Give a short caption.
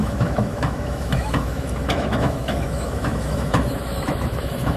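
Kobelco SK200 hydraulic excavator's diesel engine running under load with a steady whine, and irregular sharp knocks and clanks as its bucket works among loose rocks.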